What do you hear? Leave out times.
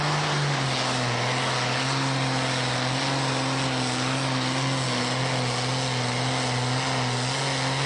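International Harvester pulling tractor's diesel engine running flat out under full load as it drags a weight-transfer sled, a loud steady drone.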